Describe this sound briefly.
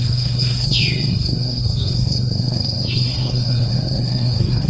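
Insects trilling steadily, with birds giving short chirps now and then.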